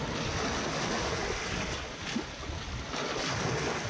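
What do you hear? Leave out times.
Small Mediterranean waves breaking and washing up a sandy shore, the surf swelling louder and ebbing back.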